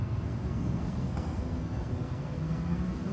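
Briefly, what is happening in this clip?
Munich U-Bahn B-Wagen train heard from on board.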